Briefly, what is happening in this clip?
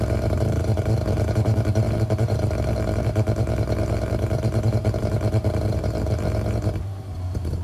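Engine of a homebuilt open-wheeled roadster running, heard from the seat.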